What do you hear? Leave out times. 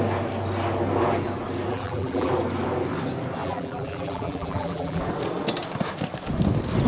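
A horse cantering on a sand arena and jumping a showjumping fence.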